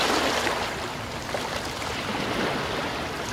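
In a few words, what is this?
waves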